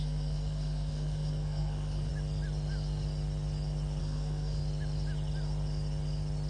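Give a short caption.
Night insect chorus: crickets trilling steadily.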